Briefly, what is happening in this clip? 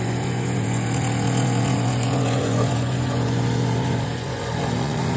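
Cordless jigsaw cutting through a sheet of beadboard, its motor and blade running at a steady pitch.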